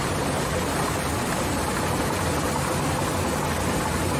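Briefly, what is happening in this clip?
Heidelberg-Stahlfolder TH 82/644 buckle folding machine running: a steady mechanical rush of rollers and paper sheets feeding through the folding units, over a low hum with faint regular ticking.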